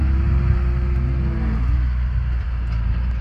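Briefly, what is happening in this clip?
A tractor engine running steadily with a low hum.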